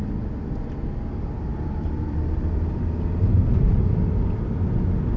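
Car engine and road noise heard from inside the moving car's cabin: a steady low rumble with a faint whine slowly rising in pitch. The rumble grows louder about three seconds in.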